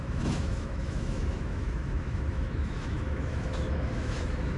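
Steady rumble of road traffic passing close by, with a brief rustle about half a second in and birds chirping near the end.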